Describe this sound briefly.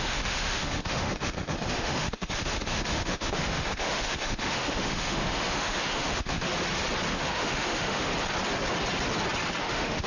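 A barrage of consumer firework explosions going off out of control at ground level close to the camera, heard through a security camera's microphone.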